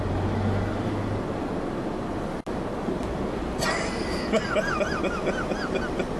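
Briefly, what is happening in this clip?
Road traffic and vehicle engine noise.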